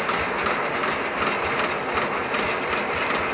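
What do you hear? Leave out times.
Engine-driven corn sheller running steadily, a loud continuous engine drone mixed with mechanical rattle.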